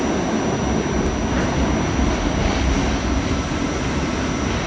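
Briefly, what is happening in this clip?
Running noise heard from inside an R68A New York City subway car: a steady rumble of wheels on rail and car body through the tunnel as the train pulls into a station.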